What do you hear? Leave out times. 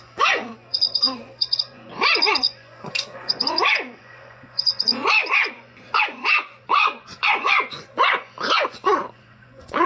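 Schipperke puppy barking over and over in short, sharp barks.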